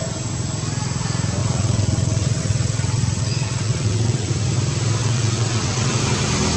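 A motor vehicle engine runs in the background as a steady low hum, getting louder about one and a half seconds in and then holding. A thin, steady high-pitched tone sits above it.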